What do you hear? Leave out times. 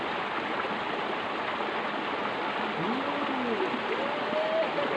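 Fast-flowing water rushing steadily along a narrow concrete drainage ditch.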